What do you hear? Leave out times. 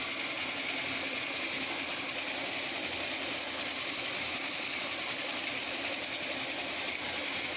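Motorized grain mill running steadily as it grinds dried fava beans into flour.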